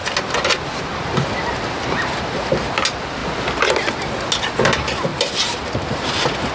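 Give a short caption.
Camping gear being moved around and set down in the metal drawer of an aluminium aircraft galley cabinet.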